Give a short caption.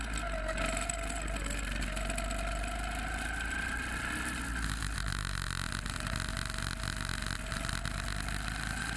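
Go-kart engine heard from on board while lapping, its pitch rising as the throttle opens and falling as it slows, several times over.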